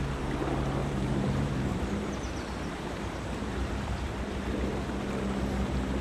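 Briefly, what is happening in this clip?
Steady rush of a flowing river.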